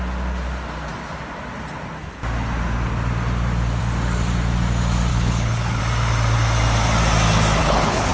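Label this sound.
truck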